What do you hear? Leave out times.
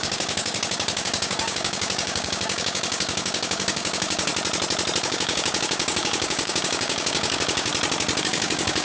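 Single-cylinder stationary diesel engine with a heavy flywheel firing up to drive a tubewell pump.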